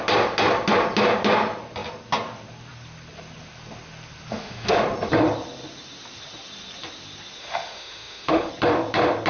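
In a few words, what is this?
hammer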